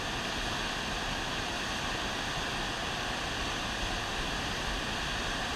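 Steady rush of turbulent water flowing out below a dam.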